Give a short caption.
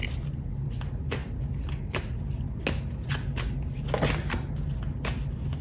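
A deck of oracle cards being shuffled by hand: a run of quick, irregular card clicks and slaps.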